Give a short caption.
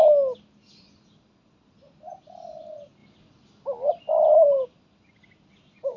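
Spotted dove cooing.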